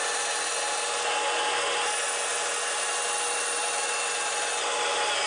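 Vertical bandsaw cutting a 7075 aluminum bar: a steady hiss of the blade in the metal over a steady whine, cutting off suddenly near the end.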